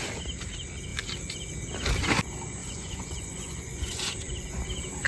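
A cricket chirping steadily, about three short pulsed chirps a second, over low background noise. About two seconds in, a brief louder rustle as the nylon net holding the fish is handled.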